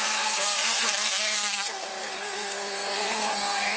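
Small two-stroke 65cc motocross bike engine buzzing at high revs, its pitch wavering with the throttle. It drops in level about two seconds in and carries on more distantly.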